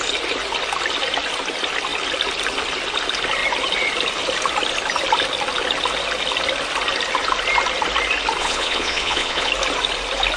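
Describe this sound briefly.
Running water trickling steadily, like a small stream.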